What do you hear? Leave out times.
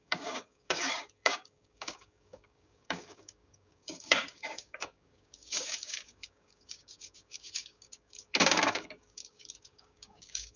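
Kitchen knife clicking and scraping irregularly on a wooden cutting board as a shallot is trimmed and peeled.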